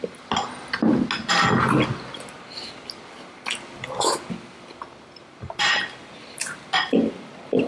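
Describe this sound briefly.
People chewing and biting Indian sweets close to the microphone: irregular wet mouth smacks and clicks in clusters.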